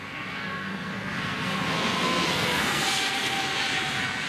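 A car passing at high speed on a race track: the engine note builds as it approaches, is loudest about two to three seconds in, and drops in pitch as it goes by.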